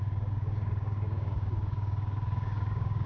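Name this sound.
motorcycle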